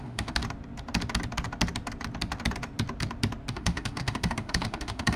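Rapid, irregular typing on a computer keyboard, many keystrokes a second. It cuts off suddenly near the end.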